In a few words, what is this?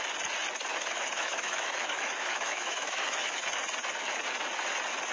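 helicopter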